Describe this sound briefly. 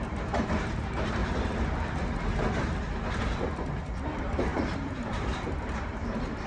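A 1928 Kawasaki-built wooden streetcar with nose-suspended motors, running steadily along the track, heard from its cab. The running makes a dense rumble, with a few sharp clicks as the wheels pass over rail joints.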